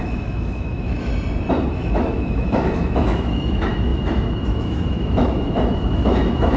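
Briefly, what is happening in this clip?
A New York City subway train of R160A cars pulling out of the station, its wheels clacking over the rail joints faster and faster as it picks up speed, under a steady high whine.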